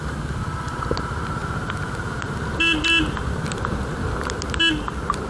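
Steady low rumble of a motorcycle ride with road and wind noise, broken by a vehicle horn: a quick double honk about two and a half seconds in and a single short honk near the end. Scattered sharp ticks of raindrops hitting the camera run through it.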